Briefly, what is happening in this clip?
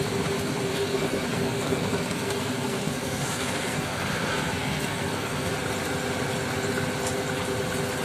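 Heavy rain falling steadily on a corrugated roof and on the river.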